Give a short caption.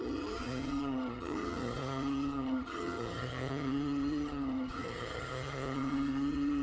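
Beta RR50's 50cc two-stroke engine, with its rev limiter cut out, accelerating hard through the gears: the pitch climbs and drops back with each of about five upshifts.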